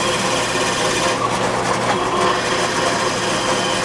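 Benchtop drill press running as a dowel-cutting bit bores down into a block of hard ash wood: a steady motor hum with the hiss of the cutting wood.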